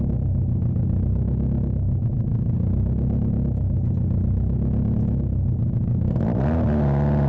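Exhaust of a 1996 Subaru Impreza WRX STI (GC8), its turbocharged flat-four idling steadily. About six seconds in it is revved once, the pitch rising and falling back to idle.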